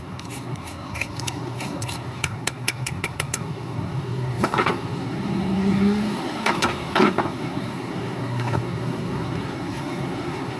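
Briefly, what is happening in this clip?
Metal cutlery clinking and scraping on a ceramic plate while eating: scattered clusters of short, sharp clinks.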